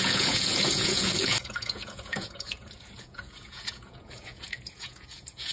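Kitchen tap running onto raw pork in a stainless steel bowl, a loud steady rush of water that stops abruptly about one and a half seconds in. After it, faint drips and small wet sounds as gloved hands handle the rinsed meat.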